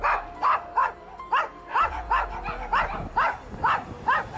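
Dog shut in a pen barking repeatedly, about two to three sharp barks a second.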